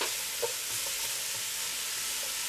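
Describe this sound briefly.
Diced vegetables sizzling in a hot cast-iron Dutch oven as they are stirred.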